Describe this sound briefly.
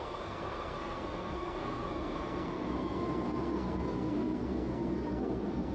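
Berlin U-Bahn G1/1E small-profile train heard from inside the car, running through the tunnel with wheels rumbling on the rails and a steady drive whine.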